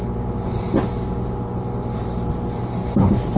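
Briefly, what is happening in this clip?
Dough being kneaded by hand on a countertop.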